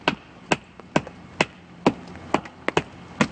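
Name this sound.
hatchet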